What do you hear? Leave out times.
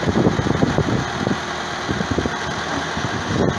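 A telehandler's diesel engine running steadily while it tows a yacht on a wheeled boat trolley.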